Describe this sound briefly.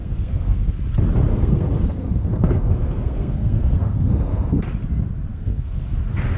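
Rushing airflow of a paraglider flight buffeting the action camera's microphone: a heavy low wind rumble that swells and eases in uneven gusts.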